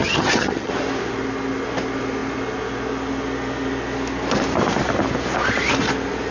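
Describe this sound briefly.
Sand being scooped and sprinkled over a freshly sown bed: two short bouts of scraping and rustling, each ending in a rising scrape. A faint steady hum runs underneath.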